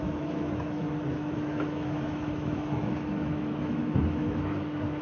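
Steady electric hum holding one even tone, over a low, even background of hall noise with a few faint ticks.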